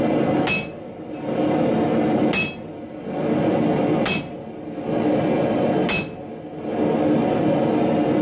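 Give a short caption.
Sledgehammer blows driving a handled punch into a glowing steel hammer head held in tongs on an anvil, the blows coming in rapid runs with several short pauses between them.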